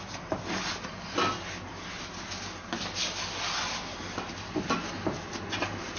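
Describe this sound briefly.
Pizza dough being pressed and worked by hand on a floured wooden board.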